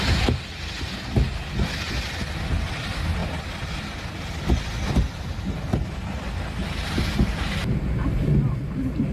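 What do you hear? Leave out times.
Typhoon wind and rain: wind rumbling on the microphone.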